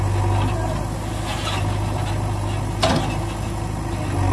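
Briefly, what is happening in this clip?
A heavy vehicle's engine running steadily at idle.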